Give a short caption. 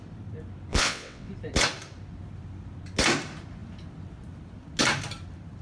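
A toy gun being fired repeatedly.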